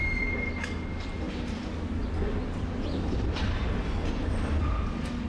berlin: nansenstraße - the city, the country & me: demolition of a warehouse
demolition of a warehouse, excavator with grab breaks up parts of the building
the city, the country & me: march 2, 2016